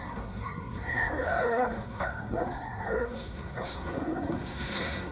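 Month-old American pit bull terrier puppies whimpering and yipping in a string of short, high cries, with shoe scuffs on concrete near the end.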